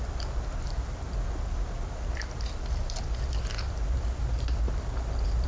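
A person chewing raw salmon sashimi up close: scattered soft mouth clicks, most of them in the middle stretch, over a steady low hum.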